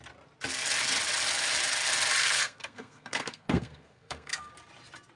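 Hands-on work inside a laser printer being reassembled: a loud, dense mechanical whirring noise lasting about two seconds, then a series of sharp clicks and knocks as plastic parts and wiring are handled and fitted.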